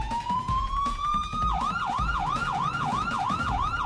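Police vehicle siren (hooter) sounding: a slow wail rising in pitch, which about two seconds in switches to a fast yelp that sweeps up and down several times a second.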